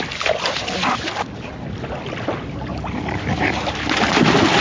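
Dogs playing in shallow water at the shore, with splashing, then a dog barking a few times in short calls near the end.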